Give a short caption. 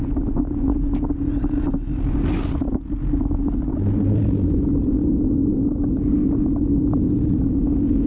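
Steady rumble of wind and road noise on the microphone of a camera riding on a moving bicycle, with a few brief knocks from bumps.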